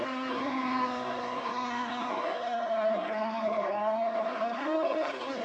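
Drag-racing sport bike's engine held at high revs at a steady pitch, wavering after about three seconds, then the revs falling away near the end.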